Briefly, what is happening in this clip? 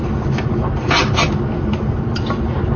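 Pastry brush dabbing melted butter onto halved langoustines in a stainless steel tray. The brush and shells give scattered sharp clicks and knocks against the metal.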